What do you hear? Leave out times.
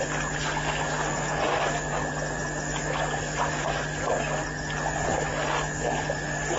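Elephants drinking at a waterhole: irregular splashes and trickles of water as they draw it up with their trunks and let it run, over a steady high-pitched drone and a low hum.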